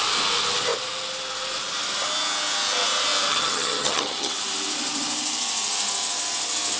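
Lely Astronaut 4 robotic milking machine working as its arm moves the teat cups under the cow: a steady mechanical hiss with faint tones beneath it, and a sharp click about half a second in and another about three and a half seconds in.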